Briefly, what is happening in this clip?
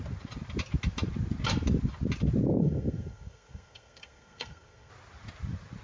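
Harley-Davidson FL Duo Glide's panhead V-twin being kick-started: two kicks, each turning the engine over with a short burst of low, fast-pulsing rumble. Sharp mechanical clicks come with the kicks.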